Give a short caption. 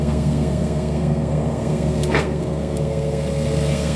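Yanmar mini excavator's diesel engine running steadily under load, with irregular sharp knocks and clanks from the arm and bucket as it digs and clears brush.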